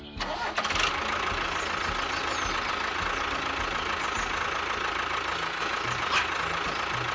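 A tractor engine running steadily with a regular low beat. Two short, sharp higher sounds come near the end.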